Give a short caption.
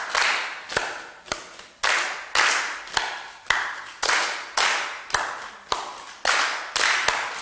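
Hands clapping a repeating minimalist rhythm of quarters and eighths in two parts, one part clapping every fourth beat a little short so that it gradually drifts ahead of the other, phase-style.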